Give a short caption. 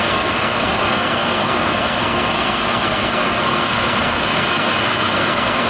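Goodman air-conditioning condenser unit running: a steady whir of its fan with a faint hum.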